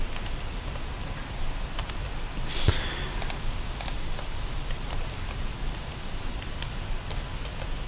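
Computer keyboard typing: scattered, irregular keystroke clicks, with one louder click about two and a half seconds in.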